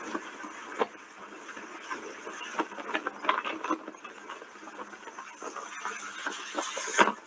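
Small sea waves lapping and splashing against rocks, a steady wash broken by many short slaps, with a sharper slap near the end.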